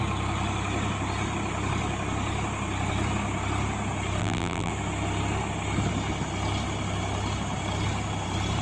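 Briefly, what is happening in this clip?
Sonalika tractor's diesel engine running steadily while it works through a flooded paddy field on iron cage wheels.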